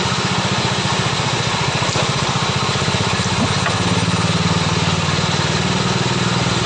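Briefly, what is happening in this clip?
A faint, steady low engine hum with a fine rapid pulse.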